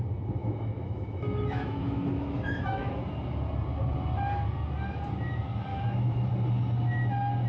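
Limited express train running, heard from inside the carriage: a steady low rumble of wheels and running gear that grows a little stronger near the end, with faint short high tones coming and going.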